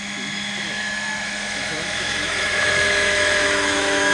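Radio-controlled scale model helicopter flying close past, a steady whine of its rotor and drive. The whine grows louder from about halfway through, with more tones joining, and is loudest near the end.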